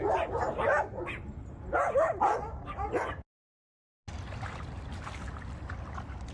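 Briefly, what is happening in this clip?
A pack of dogs barking, many short overlapping barks in quick succession.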